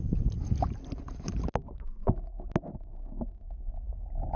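Wind and lapping lake water, then about two seconds in the sound turns muffled as the camera dips under the surface: underwater gurgling with faint clicks and knocks.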